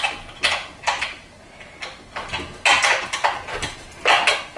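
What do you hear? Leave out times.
Bolts being fastened on the belt cover of a variable clutch kit on a Predator 212cc engine, by hand.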